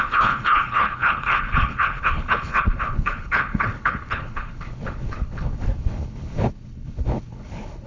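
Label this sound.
laughter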